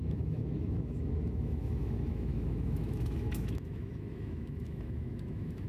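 Steady low rumble of a road vehicle's engine and tyres heard from inside the cabin while driving, easing off a little about three and a half seconds in.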